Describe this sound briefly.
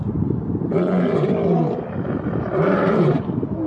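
Two male lions roaring together in a long bout.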